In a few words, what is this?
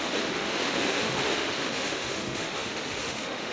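wind noise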